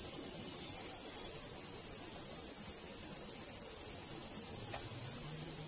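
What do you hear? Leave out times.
Continuous high-pitched insect chorus, a steady unbroken trill of crickets or similar insects.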